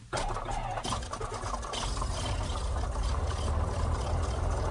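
Cessna 182's six-cylinder piston engine starting: it catches suddenly about a third of a second in, runs unevenly with stutters for a couple of seconds, then settles into a steady idle.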